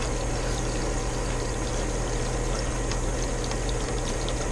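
Aquarium water running through a thin siphon tube and pouring steadily into a bucket as red slime cyanobacteria is vacuumed from the tank. A low steady hum sits beneath it.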